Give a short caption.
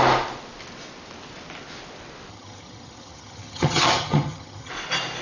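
Broad-bladed kitchen knife cutting through a hami melon half, the blade knocking on a plastic cutting board as each cut goes through. Three short bouts of cutting.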